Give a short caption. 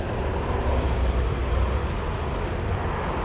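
Traffic and riding noise heard from a bicycle crossing a city bridge.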